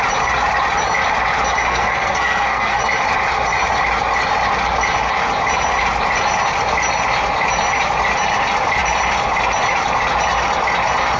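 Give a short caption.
Model railroad freight cars rolling along the track: a steady, fast mechanical rattle of small wheels and running gear.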